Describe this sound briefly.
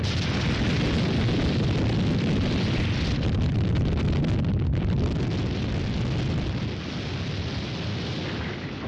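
Storm-force mountain wind buffeting the microphone.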